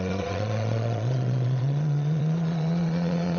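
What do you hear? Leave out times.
MV Agusta Brutale motorcycle engine running on the road, its note rising and falling several times as the rider opens and closes the throttle through the bends.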